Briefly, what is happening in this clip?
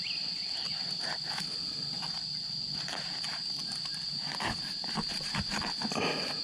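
Steady high-pitched drone of insects.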